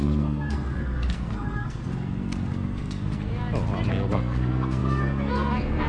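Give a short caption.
Road traffic.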